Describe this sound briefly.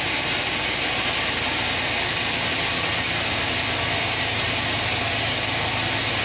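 Large log band saw at a sawmill running steadily: a low motor hum under a steady high hiss.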